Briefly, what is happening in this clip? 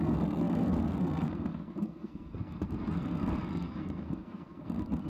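Snowboard sliding and carving over packed snow, heard through a camera mounted on the board: a loud, rough scraping rumble that swells and eases as the board turns back and forth.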